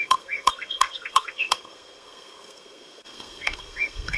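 A large knife chopping ginger on a wooden chopping board, about three sharp chops a second for the first two seconds, with small birds chirping. After a short pause, softer taps, a low rumble and more chirps come near the end.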